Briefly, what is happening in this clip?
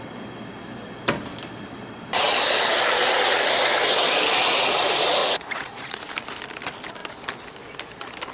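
Cooking oil pouring from a square tin into a wide cast-iron frying cauldron, with clicks and knocks of metal.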